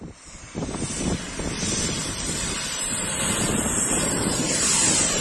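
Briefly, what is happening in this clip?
Xicoy X45 model jet turbine running at high power, a steady hiss and high whine, with heavy wind buffeting on the microphone.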